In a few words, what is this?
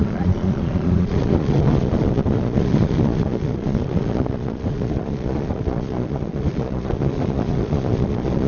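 boat motor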